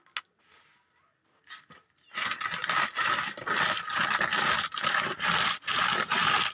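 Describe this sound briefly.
Close, scratchy scraping and rustling full of small crackles.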